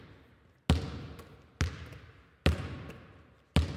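A basketball bounced slowly on a hard floor, about one bounce a second, four bounces, each ringing out in a long echo as in a gym.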